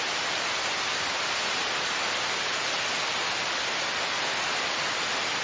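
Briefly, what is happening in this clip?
Walk-behind concrete floor saw cutting wet concrete: a loud, steady noise of its engine and diamond blade.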